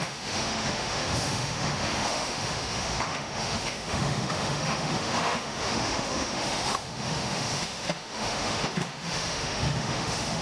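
Automatic steel drum seam welding line running: steady mechanical clatter of its conveyor and rollers with a constant high whine and a low hum.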